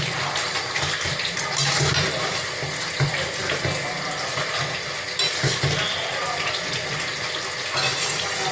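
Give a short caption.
Chicken and potato pieces sizzling in a metal kadhai while a metal spatula stirs and scrapes them, clicking against the pan now and then.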